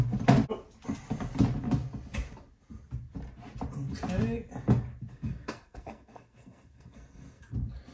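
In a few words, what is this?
plastic knocking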